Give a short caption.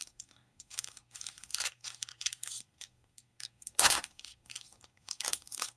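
Plastic wrapper of a Panini Prizm trading-card pack being torn open and crinkled by hand: a run of irregular crackling rips.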